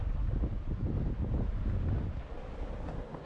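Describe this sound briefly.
Strong wind buffeting the microphone in gusts over the rush of breaking water and foam along a sailboat's hull, in 30-plus-knot winds and big swells.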